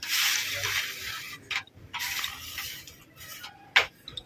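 LED strip panel sliding out of the plastic channel of an LED tube light's housing: a dry scraping rub in two stretches, the first louder, then a couple of light clicks near the end.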